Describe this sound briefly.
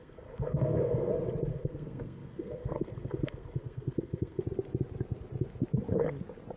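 Muffled underwater rumbling and crackling picked up through a submerged action camera's waterproof housing, coming in irregular surges with quieter gaps between them; water is moving around the camera as the diver swims.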